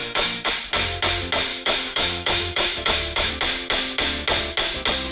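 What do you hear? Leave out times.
Hammer blows on a steering box's stuck pitman arm held under a tensioned pitman arm puller, used to shock the arm loose.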